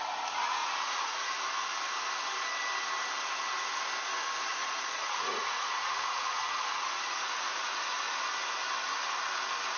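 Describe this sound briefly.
Handheld hair dryer blowing steadily.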